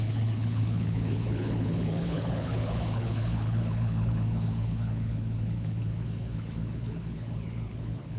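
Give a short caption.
Steady low hum of a running engine.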